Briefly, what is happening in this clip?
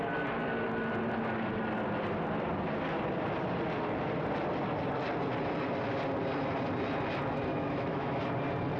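Airbus A330 twin-jet airliner climbing out overhead after takeoff: a steady, loud jet roar with whining tones that drop slightly in pitch as it passes, and a slowly sweeping, phasing quality.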